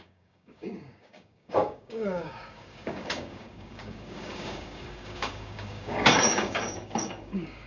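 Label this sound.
nail gun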